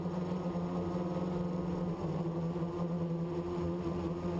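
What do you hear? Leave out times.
Blade 350 QX quadcopter's four brushless motors and propellers buzzing steadily in flight, heard up close from the camera on board.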